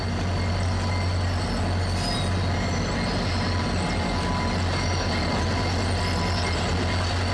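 A pair of VIA Rail F40PH-2 diesel locomotives running as they pull the train slowly out of the station: a steady low engine drone from their EMD two-stroke V16 diesels.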